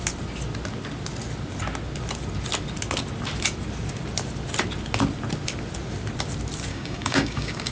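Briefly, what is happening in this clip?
Scattered light clicks and snaps of trading cards being handled, sorted and shuffled, over near silence.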